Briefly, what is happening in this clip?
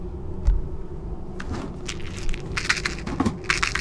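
Cats scratching and scuffling at a cardboard box and on the rug.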